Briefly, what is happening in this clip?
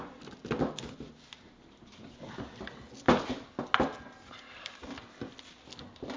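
Honda CB450 rear drum-brake shoes and their coil return springs clicking and knocking against the brake panel as the new shoes are pulled apart and worked down onto their pivots: a series of irregular metallic clicks.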